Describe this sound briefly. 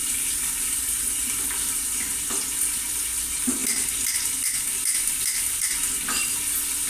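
Steady hiss of a pot of potatoes in water heating on the stove, with scattered small clicks and knocks.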